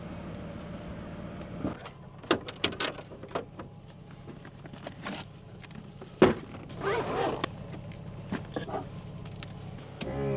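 Gear being handled in a vehicle's slide-out storage drawer: scattered clicks and knocks, one sharp knock midway, and rustling of straps and bags. Near the end a small motor starts suddenly and runs with a steady hum.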